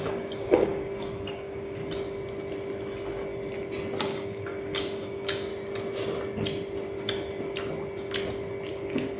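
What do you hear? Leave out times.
Eating by hand: scattered wet clicks and smacks of chewing and of fingers working rice, over a steady faint hum.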